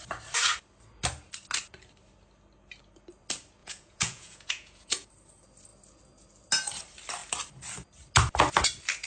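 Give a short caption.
Kitchen knife cutting chicken breast, bell pepper and avocado on a wooden cutting board.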